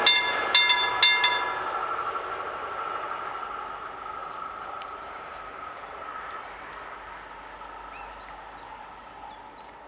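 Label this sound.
crossing bell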